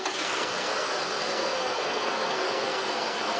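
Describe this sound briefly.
Inside a Scion car: a few clicks and knocks.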